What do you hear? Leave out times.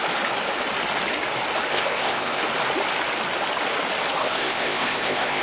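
Shallow mountain creek rushing over rocks.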